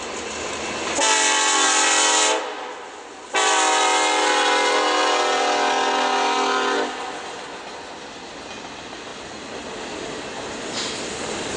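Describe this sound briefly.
CN freight locomotive air horn sounding four blasts.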